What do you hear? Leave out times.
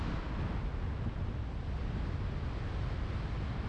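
Wind rushing over a car-mounted microphone with tyre noise on a wet road, a steady loud rushing.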